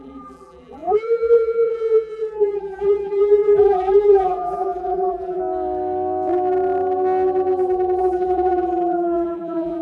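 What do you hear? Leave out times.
Several wolves howling together: long, drawn-out howls that overlap and slide slowly up and down in pitch. The chorus fades a little.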